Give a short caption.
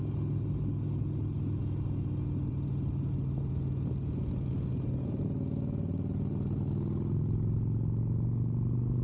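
Harley-Davidson Sportster 883's V-twin engine running under way on the road.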